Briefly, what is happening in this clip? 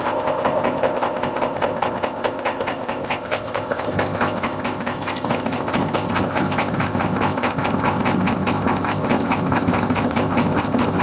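Four-cylinder model live steam engine running steadily, its rapid even beat of strokes and clicking valve gear going on without a break.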